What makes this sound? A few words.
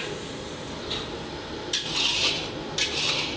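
cookware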